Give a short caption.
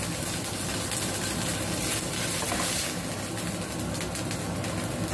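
Chicken slices sizzling in a nonstick grill pan: a steady frying hiss.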